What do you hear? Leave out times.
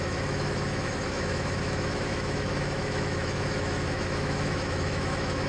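Clausing metal lathe running with an end mill in its chuck, cutting a metal workpiece clamped in a vise on the cross slide: a steady machine hum as the cutter is fed along the cut.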